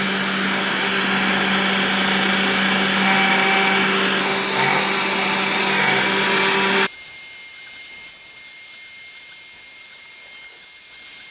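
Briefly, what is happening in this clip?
Small 500-watt spindle of a Lunyee 3018 Pro Ultra desktop CNC router running steadily as its bit engraves lettering into a metal block.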